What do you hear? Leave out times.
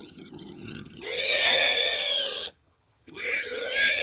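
Caught feral hog squealing while it is held down and tied. Loud, drawn-out squeals.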